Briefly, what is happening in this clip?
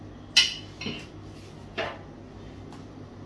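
Kitchen utensils and cookware knocking on a countertop as they are set down and picked up: four sharp clatters.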